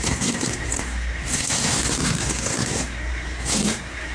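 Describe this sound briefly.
Scratching.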